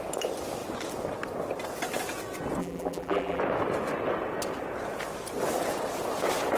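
Fireworks and firecrackers going off: a constant crackle with several sharp bangs, the loudest around the middle and another pair near the end.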